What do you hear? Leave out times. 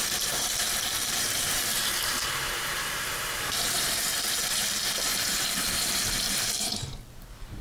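Bathroom sink faucet running into small plastic cups of paint and dish soap, filling them so the soap foams into bubbles.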